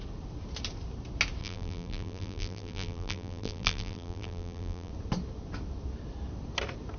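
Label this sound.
handling noise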